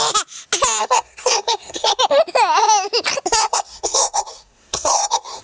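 A baby laughing: a string of short, high-pitched bursts of giggling, a brief pause, then one last burst near the end.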